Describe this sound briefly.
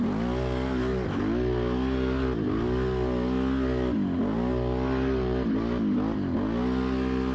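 Can-Am Renegade XMR ATV engine riding hard through a mud field. It starts as a rough, noisy rush with the pitch swinging up and down.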